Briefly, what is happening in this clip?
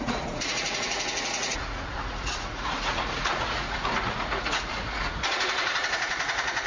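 JCB backhoe loader's diesel engine running, with irregular knocks and clatter as broken paving and soil are tipped into a steel dump truck body.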